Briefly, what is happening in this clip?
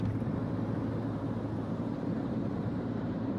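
A car driving, with steady engine and road noise heard from inside the cabin.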